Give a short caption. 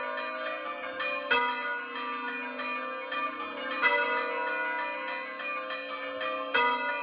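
A set of four hand-rung church bells ringing together, the largest tuned to A3.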